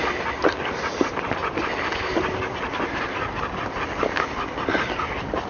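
Two dogs, an American Staffordshire terrier and a shepherd dog, panting steadily while they walk at heel on a leash.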